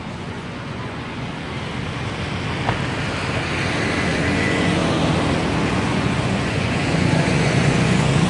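Motor vehicle engine hum with a rushing noise, growing gradually louder as it approaches.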